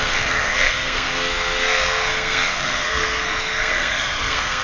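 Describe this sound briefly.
Handheld electric beard trimmer buzzing steadily as it is run over the stubble on the neck and jaw, its tone changing a little now and then.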